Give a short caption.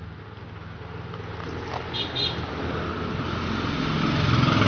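A motor vehicle passing.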